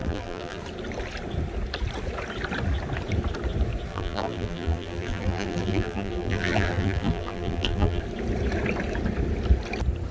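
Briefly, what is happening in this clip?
Kayak being paddled: paddle strokes and splashes with scattered sharp knocks, over a low rumble.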